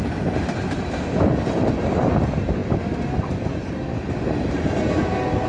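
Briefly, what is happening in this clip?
Norfolk Southern freight locomotive's multi-chime air horn sounding two long blasts for the grade crossing.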